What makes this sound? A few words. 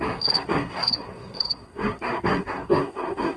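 cricket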